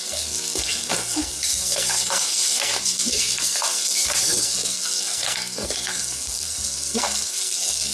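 Battered walleye fillets frying in hot oil: a steady sizzle with scattered pops and crackles.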